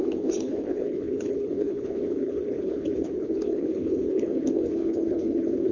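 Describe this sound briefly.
Car engine and tyre noise heard from inside the cabin: a steady low drone at an even speed.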